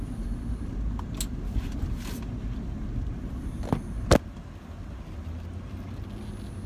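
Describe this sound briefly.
Road and engine noise inside a moving truck's cabin.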